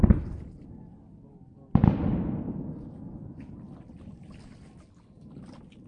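Two aerial firework shells bursting about two seconds apart, each a sudden loud bang; the second is louder and trails off slowly over a couple of seconds.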